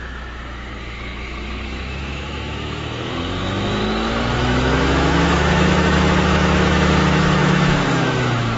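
Motor scooter engine revving with the CVT transmission cover off and the rear wheel raised, so the belt-driven pulleys spin unloaded. The engine note climbs steadily for several seconds, holds high for about a second and a half, then falls back near the end.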